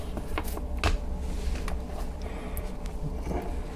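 Light handling sounds of a gloved hand on wires and parts on a bench: a few small clicks and ticks, the sharpest about a second in, over a faint low steady hum.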